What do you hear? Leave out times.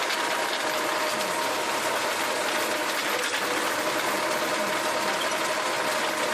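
Compact tractor's engine running steadily under load, with a rear-mounted rotary tiller churning through the soil.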